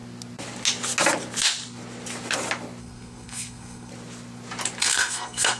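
Sharp metallic clacks of an AR-15's action being worked by hand, its Badger Ordnance ambidextrous charging handle pulled back and released. The clacks come in two bursts, one about a second in and one near the end.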